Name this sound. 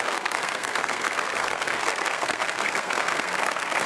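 applause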